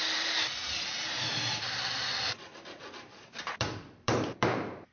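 Cordless drill boring a pin hole through wood for about two and a half seconds, then stopping. A few sharp knocks follow near the end.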